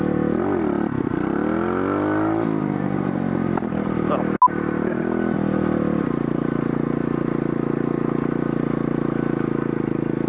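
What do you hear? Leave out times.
Pit bike engine running while ridden.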